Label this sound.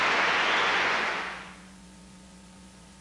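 audience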